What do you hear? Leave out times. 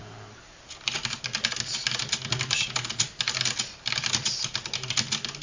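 Computer keyboard typing.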